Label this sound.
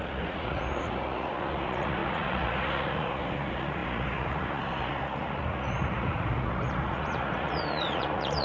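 jet airliner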